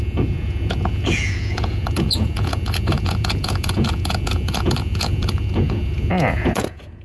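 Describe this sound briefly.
A small screwdriver driving a screw into a brass cabinet lock housing.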